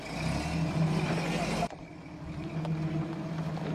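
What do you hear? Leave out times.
Toyota Land Cruiser FJ40's engine running steadily at low speed as it crawls over granite rock.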